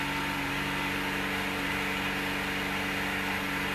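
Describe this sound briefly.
A steady background hum with several fixed pitches over a faint hiss, unchanging.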